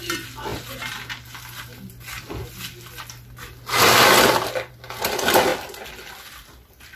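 Frozen peas poured from a bag into a frying pan and stirred in with a silicone spatula: the bag crinkles and the peas rattle into the pan, loudest in a burst about four seconds in.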